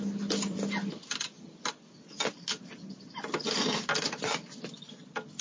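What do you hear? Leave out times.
Hammer driving nails into a wooden frame: scattered single knocks and taps.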